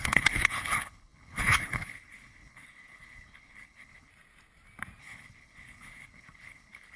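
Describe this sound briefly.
Ski boots crunching in snow while a ski and poles are handled: scattered crunches, clicks and knocks.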